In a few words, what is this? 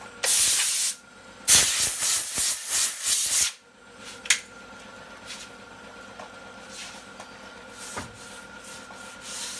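sanding block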